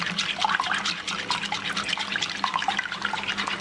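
Wire balloon whisk beating raw eggs in a glass bowl by hand: quick, even clinking of the wires against the glass with the liquid egg sloshing, as the eggs are beaten toward a froth.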